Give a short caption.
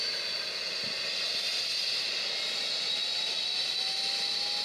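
Eurocopter EC135 helicopter running on the ground with its rotor turning.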